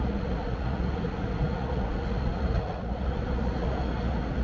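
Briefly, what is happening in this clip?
TTC Line 2 subway train running between stations, heard from inside the car: a steady loud rumble of wheels on track, with a faint whine that drifts slightly in pitch.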